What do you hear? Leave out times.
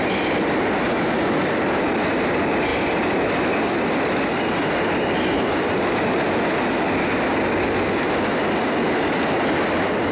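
Two R160 subway trains pulling out of a station on adjacent tracks.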